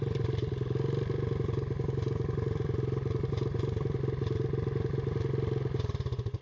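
Single-cylinder off-road motorcycle-type engine idling steadily at close range. Near the end it is switched off, its firing slowing and dying away to a stop.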